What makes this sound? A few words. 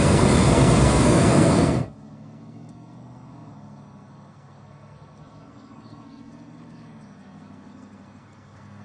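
balloon burner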